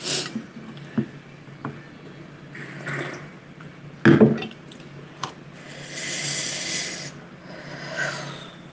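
Eating noodle soup from a ceramic bowl: a few light clicks of chopsticks and a plastic spoon against the bowl, a single sharp knock about four seconds in as the bowl is drunk from, then long breathy sniffles through a runny nose.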